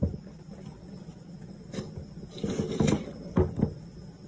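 Cardboard phone boxes handled on a wooden tabletop: a light knock, a brief scuffing slide a couple of seconds later, then two quick knocks near the end.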